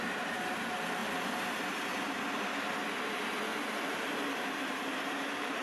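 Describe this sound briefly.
PKP Intercity passenger train rolling past close by: a steady loud rush of wheels on rail from the passing coaches.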